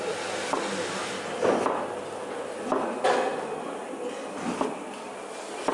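Kitchen knife slicing potatoes on a cutting board: irregular sharp knocks of the blade hitting the board, about seven, over a steady background hum.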